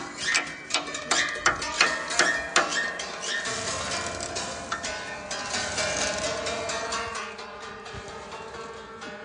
Soundscapes > Nature
Harp heart removal 01/11/2025
Harp heart removal from piano , my 50th birthday